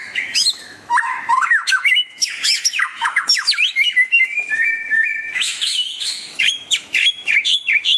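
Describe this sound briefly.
White-rumped shama singing: a loud, continuous run of varied whistled notes and chirps in quick phrases, with pitch glides up and down and hardly a pause.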